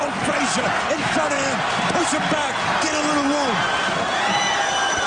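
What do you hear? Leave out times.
Boxing arena crowd shouting and yelling, many voices at once, with sharp thuds of gloved punches landing during an exchange at close range.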